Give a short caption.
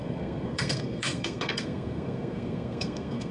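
Small pipe cutter being worked on a thin brass tube.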